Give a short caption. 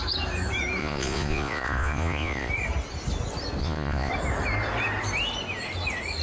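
Outdoor village birdsong.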